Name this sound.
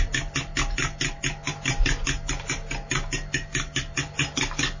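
fork whisking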